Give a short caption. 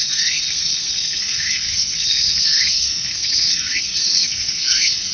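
A steady, high-pitched chorus of insects.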